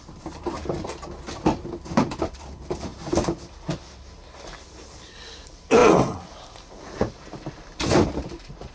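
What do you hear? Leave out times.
Cardboard card boxes being handled and set down on a table: scattered light knocks and rustles. Two louder short sounds stand out.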